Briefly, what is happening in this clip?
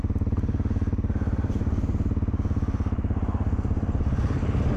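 Single-cylinder engine of a Honda dual-sport motorcycle, heard close from the rider's position, running with a steady fast pulse while stopped at idle.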